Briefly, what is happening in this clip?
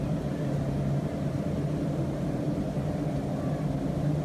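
A steady low mechanical hum that holds an even pitch and level throughout.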